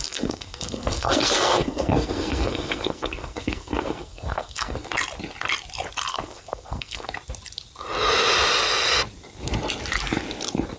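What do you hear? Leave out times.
Eating sounds: chewing and wet mouth clicks over a mouthful of beef curry and rice, with fingers mixing rice and curry by hand.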